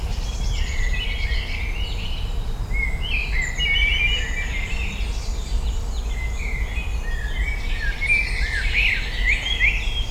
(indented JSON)
{
  "title": "Königsheide, Berlin - forest ambience at the pond",
  "date": "2020-05-23 11:00:00",
  "description": "11:00 drone, frogs, voices, fluttering wings, woodpecker",
  "latitude": "52.45",
  "longitude": "13.49",
  "altitude": "38",
  "timezone": "Europe/Berlin"
}